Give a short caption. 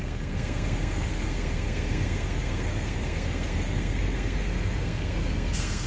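Old log truck's diesel engine running steadily while its loader crane works, lifting a log bunk.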